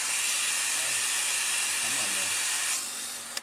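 Water jetting from a spray nozzle on a hose fed by an electric water pump: a loud, steady hiss with a faint pump hum underneath. It cuts off sharply about three and a half seconds in, as the nozzle is shut.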